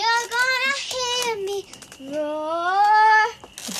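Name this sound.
child singing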